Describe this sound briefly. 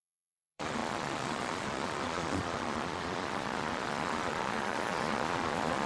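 Steady road traffic noise from cars around a roundabout.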